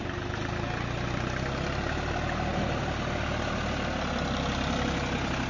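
Deutz-Fahr Agrolux 50 4WD tractor's diesel engine running steadily as the tractor drives through a muddy paddy field, growing slightly louder in the middle.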